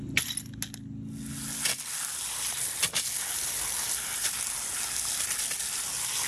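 A garden hose spray nozzle starts about a second in and sprays a steady stream onto a plastic basket of rusty steel bolts, nuts and washers, rinsing off the Evapo-Rust rust remover. Before the water starts there are a few clinks of the metal parts and a low hum, which stops about one and a half seconds in.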